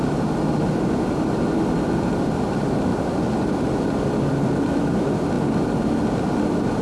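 Steady low drone of distant engine noise, with a faint, even higher hum over it.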